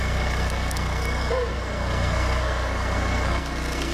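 Stick arc welding on a steel frame: the arc crackles and hisses over a steady low hum, then stops about three and a half seconds in.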